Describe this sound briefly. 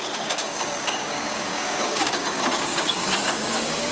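Side-loading recycling truck working a street of wheelie bins: the engine revs up and falls back as the hydraulic lifting arm raises, tips and lowers each bin, with a steady high hydraulic whine.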